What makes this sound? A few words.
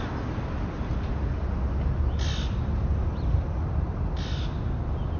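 bird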